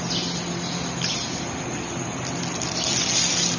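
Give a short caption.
Railway platform ambience.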